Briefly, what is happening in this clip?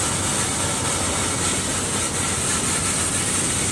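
Steady, even hiss of open-air seaside ambience with no distinct events.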